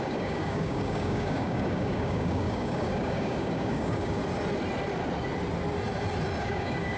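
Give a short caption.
A CSX freight train's cars rolling past close by: steel wheels on the rails making a steady, loud rolling rumble, with a few steady ringing tones from the wheels running through it.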